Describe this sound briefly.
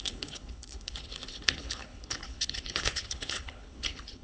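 Soft plastic cosmetic tube handled and squeezed into the palm.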